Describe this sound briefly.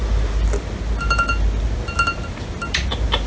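Close-miked fingers and nails tapping and handling a plastic water bottle and a clear plastic cup, making many small irregular clicks. The bottle's cap is twisted off during the tapping.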